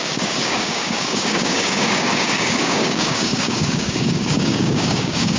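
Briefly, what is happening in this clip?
Steady rushing of wind over the microphone together with the scrape of sliding over packed snow while moving downhill.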